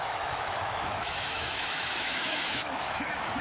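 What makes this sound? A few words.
crowd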